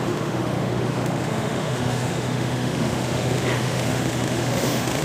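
Steady wind of a snowstorm, with a low steady hum underneath.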